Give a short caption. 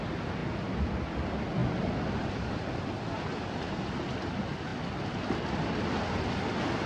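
Sea surf washing and breaking against rocky ledges in a steady rush, with wind buffeting the microphone.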